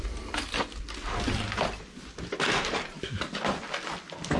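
Irregular knocks, clicks and scuffs of people moving about in a small cellar and handling objects, with one sharper knock a little before the middle.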